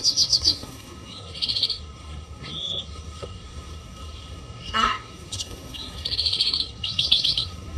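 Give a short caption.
Domestic canaries singing: long, fast rolling trills of rapidly repeated notes, phrase after phrase.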